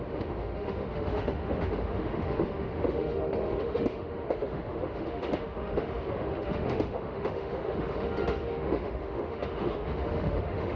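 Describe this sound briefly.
ICF passenger coach running at speed, heard from on board: a steady rolling rumble of the bogies on the rails, with frequent irregular clicks and clacks of the wheels over rail joints.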